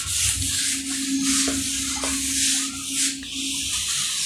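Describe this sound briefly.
A duster wiping marker off a whiteboard: repeated rubbing strokes, a dry hiss with each pass.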